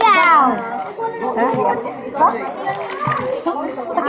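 A loud shout from a person, falling in pitch and dying away in under a second, followed by quieter overlapping voices and calls from a group of people.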